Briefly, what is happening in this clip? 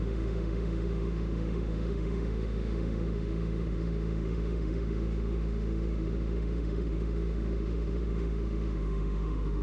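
Kawasaki sport motorcycle cold-started after standing for a month: after a low background rumble with a couple of clicks.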